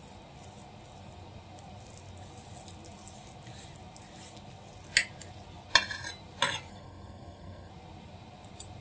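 Cutlery scraping lightly and ticking against a dish, then three sharp clinks about halfway through and one more a couple of seconds later.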